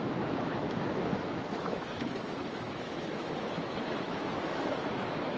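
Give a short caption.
Sea washing against the rocks, a steady rushing with slight swells.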